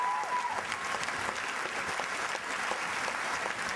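Large audience applauding steadily, a dense patter of many hands clapping, with a brief cheer in the first second.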